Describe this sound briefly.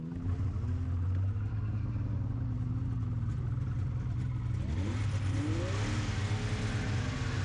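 Polaris snowmobile's two-stroke engine running under way.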